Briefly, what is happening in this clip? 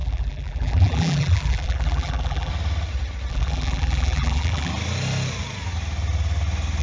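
Suzuki V-Strom 250's parallel-twin engine running at idle just after a top-end overhaul, with the throttle blipped several times so the revs rise and fall back.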